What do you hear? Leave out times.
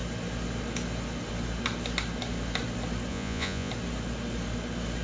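Steady low mechanical hum in the room.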